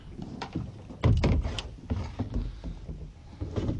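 Hollow plastic knocks and bumps from a kayak hull and its paddle shifting as the boat is handled, with a cluster of louder thumps about a second in.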